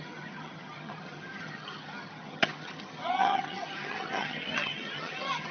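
A baseball bat hits a pitched ball with one sharp crack about two and a half seconds in, and spectators start shouting and cheering right after.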